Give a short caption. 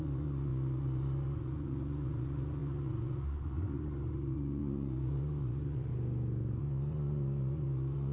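ATV engine running continuously, its pitch rising and falling again and again as the throttle is opened and let off.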